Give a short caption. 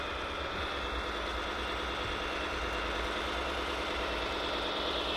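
ScaleART MAN TGS 8x8 RC truck driving, its sound module playing a steady truck engine sound with a whine that falls and later rises in pitch as the truck changes speed.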